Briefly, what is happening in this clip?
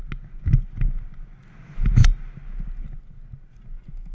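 Banshee Legend downhill mountain bike running fast down a dry dirt track: tyres rolling and skidding over dirt and loose stones, with the bike rattling and knocking sharply over bumps and landings.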